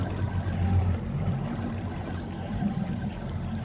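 Steady wind and water noise on a drifting boat: a low rumble with waves sloshing against the hull.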